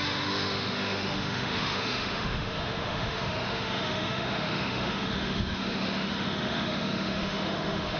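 Indian Railways diesel locomotive engine running: a steady low drone with a hiss above it, and a faint knock about two and a half seconds in and another about five and a half seconds in.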